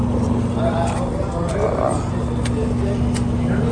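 Gas station fuel pump running as gasoline is dispensed through the nozzle into a car's tank: a steady hum over a low rumble, with a few faint ticks.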